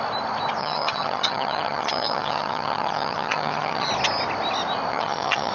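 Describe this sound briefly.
Marsh ambience: frequent short, high bird chirps and calls over a steady background hiss and a faint steady high-pitched tone.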